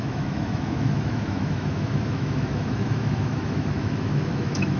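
Three-group La Marzocco espresso machine's pump running steadily while a shot extracts into a cup on a scale, giving a low, even hum. A light click comes near the end.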